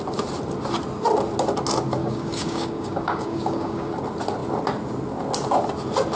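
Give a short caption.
Hands working a brake-line clip against a plastic motorcycle front mudguard: a run of irregular small clicks and taps.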